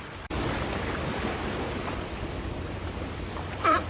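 Ocean surf washing against rocks as a steady rushing wash, stepping up in level about half a second in. About four seconds in there is one short, loud animal call.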